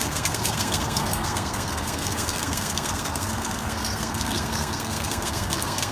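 Wind blowing outdoors, with a steady low rumble and a constant scatter of small ticks and clicks.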